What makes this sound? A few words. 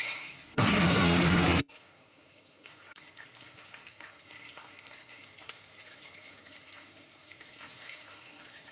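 simmering sauce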